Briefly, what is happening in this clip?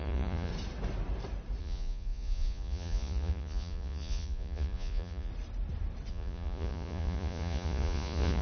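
Freight train of enclosed car-carrier wagons rolling steadily past at close range.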